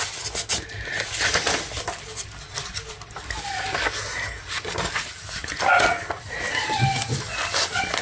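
Paper pages and card tags of a handmade junk journal rustling and flapping as pages are turned and tags handled, with a few short pitched sounds in among them, the loudest about five and a half seconds in.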